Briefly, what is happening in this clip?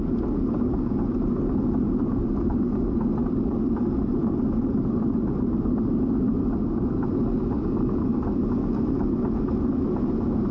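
Loud, steady rush and rumble of wind buffeting a camera microphone on a moving bicycle, with no distinct events.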